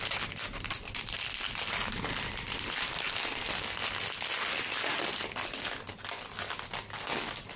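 Clear plastic bags of diamond-painting drills crinkling as they are handled, with irregular rustles and crackles.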